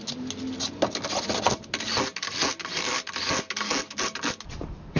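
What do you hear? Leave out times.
Metal clinking, scraping and ratcheting of wheel nuts being threaded onto an alloy wheel and tightened with a socket wrench.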